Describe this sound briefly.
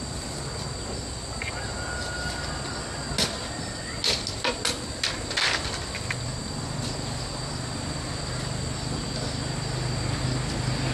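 Sharp hollow knocks of work on bamboo poles, coming in scattered groups.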